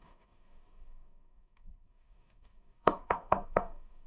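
Four quick hard knocks in a row, about four a second, from a sleeved trading card and its plastic card holder being tapped and handled, with faint plastic rustling and clicks before them.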